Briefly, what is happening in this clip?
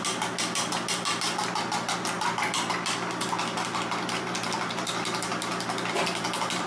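Wooden chopsticks beating eggs in a small stainless steel bowl.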